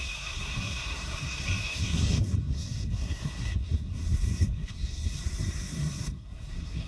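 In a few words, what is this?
RC excavator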